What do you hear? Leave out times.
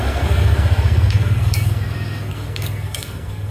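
Fork and spoon stirring noodles on a plate, scraping and clinking.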